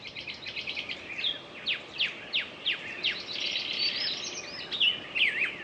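Songbirds singing: a run of rapid chirps, then quick falling whistled notes and warbling phrases, over a steady background hiss.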